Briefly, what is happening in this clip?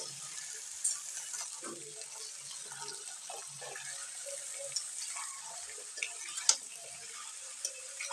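Chicken pieces and fried onions sizzling in oil in a metal kadhai, with a flat metal spatula scraping and knocking irregularly against the pan as they are stirred and browned.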